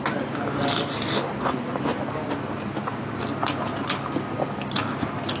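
Close-miked mukbang eating sounds: a person chewing a mouthful of rice and fried beans, with wet mouth clicks and smacks, the sharpest about half a second, a second and three and a half seconds in. A faint steady low hum runs beneath.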